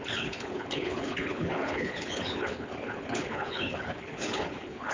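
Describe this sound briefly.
Two people eating biryani with their hands: chewing and lip-smacking mouth noises, with many small wet clicks, and fingers mixing rice on clay plates.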